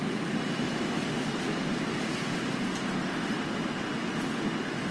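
Steady low rumbling background noise that holds at one level throughout, with only a few faint clicks and no distinct event standing out.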